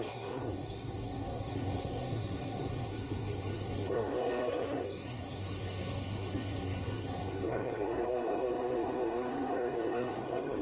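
Norfolk Southern diesel freight locomotive's multi-tone air horn sounding the grade-crossing pattern: a long blast that ends about half a second in, a short blast around three and a half seconds in, then a long blast of nearly four seconds, over the steady rumble of the passing locomotives.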